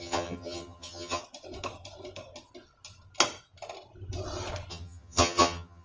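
Metal ladle stirring thick rice kheer in a metal pot: light scrapes and taps against the pot, with a sharp knock about three and a half seconds in and two more just after five seconds.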